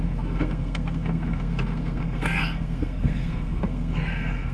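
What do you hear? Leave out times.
GMC truck engine idling steadily, heard from inside the cab as a low hum, with a few light clicks and knocks from handling.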